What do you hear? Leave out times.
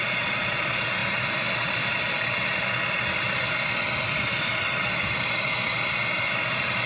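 Steady, loud machine drone, like an engine or compressor running, with several unchanging pitched tones over a low rumble.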